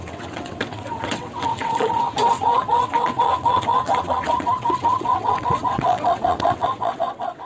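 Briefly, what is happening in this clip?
Young desi hens at a feeder.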